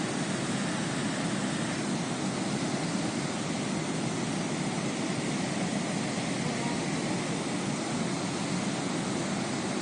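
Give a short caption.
Continuous rushing of a muddy flash-flood torrent carrying rocks and debris down a mountain channel, a steady even roar of water with no breaks.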